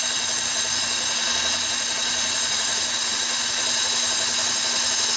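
Steady hiss of compressed air from a blow-gun nozzle clearing chips from an end mill as it cuts stainless damascus, with the manual milling machine's steady low hum underneath.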